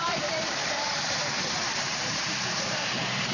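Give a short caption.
Royal Navy EH101 Merlin HM.1 helicopter hovering for a winch lift, its rotors and turbines making a steady, unbroken noise.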